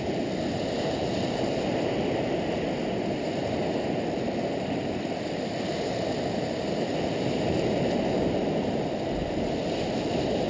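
Steady low roar of waves breaking on the shore, swelling and easing slightly.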